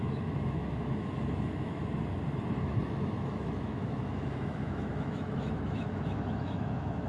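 Wind buffeting the microphone: a steady low rumble that stays at a constant level.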